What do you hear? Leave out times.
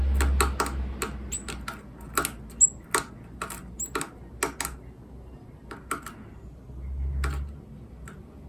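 Great tit hammering sunflower seeds with its bill on a feeder tray: irregular sharp taps and cracks as it splits the shells.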